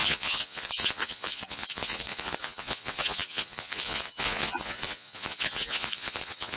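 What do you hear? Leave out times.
Hands working a circuit board with a soldering iron to desolder parts.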